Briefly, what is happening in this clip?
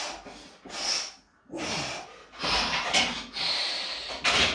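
A man breathing hard and forcefully, about a dozen sharp breaths in quick succession, as he braces under a loaded squat bar before a heavy lift.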